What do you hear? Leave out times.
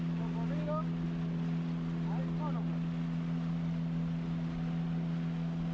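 Outboard motor driving a wooden dugout canoe at a steady cruise: an even, unchanging drone, with water rushing at the bow.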